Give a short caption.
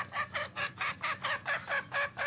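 Male junglefowl giving restless, agitated cackling calls.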